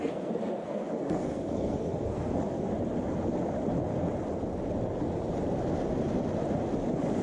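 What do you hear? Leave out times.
Seawater washing and churning against the breakwater rocks: a steady rush of noise with no separate strokes.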